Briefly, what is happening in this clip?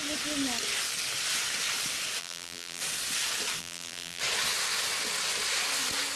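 Chopped potato leaves sizzling hard in hot oil in a kadai, stirred with a metal spatula that scrapes and clicks against the pan.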